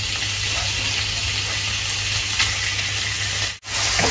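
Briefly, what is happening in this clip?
Cubed beef sizzling in hot oil in a frying pan.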